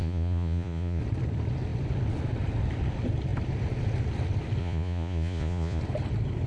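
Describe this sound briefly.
Wind buffeting the microphone over choppy shallow sea water, a steady low rumble with the wash of small waves, and a few faint clicks.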